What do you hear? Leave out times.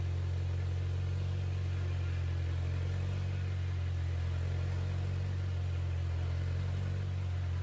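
Straight-piped Farmall Super M tractor's four-cylinder engine driving a circular sawmill, running hard under load with the blade cutting through a log.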